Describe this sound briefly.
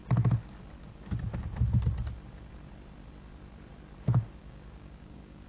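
Computer keyboard and mouse use.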